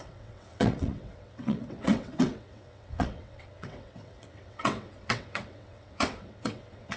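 Hard plastic parts of a Hart stack-system toolbox knocking and clicking as a removable tray is set back into the box and the pieces are handled: about a dozen sharp knocks at uneven intervals.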